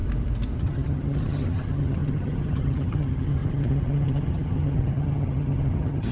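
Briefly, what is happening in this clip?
Interior of a large vehicle driving on a highway: a steady low rumble of engine and road noise, with a few faint clicks and rattles.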